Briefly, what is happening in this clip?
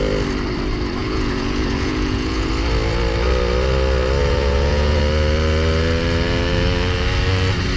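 Small single-cylinder bike engine running under way, its revs rising and falling again and again as the throttle is opened and closed.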